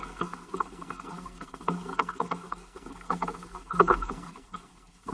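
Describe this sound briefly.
Handling noise aboard a fishing kayak while a hooked rainbow trout is played on rod and reel: a dense run of irregular small clicks and knocks from the reel, rod and hull.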